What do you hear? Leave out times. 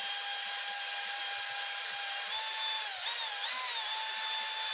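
Electric drill spinning a stone cylinder hone inside a cylinder bore of a small-block Chevy 350 cast-iron block, honing just enough to break the glaze and leave a crosshatch so the new rings will seat. The drill's whine is steady, its speed dipping and rising several times.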